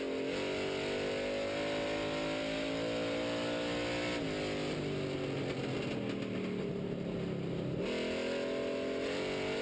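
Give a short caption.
Street stock race car engine heard from inside the cockpit, running at racing speed around an oval. It revs up steadily.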